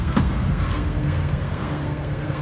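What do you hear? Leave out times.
Steady low drone of a fishing boat's engine, broken by three sharp knocks.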